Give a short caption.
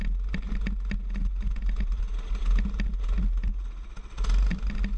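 Racing kart engine running at low speed, with a heavy low rumble of wind buffeting the helmet camera's microphone and scattered clatter.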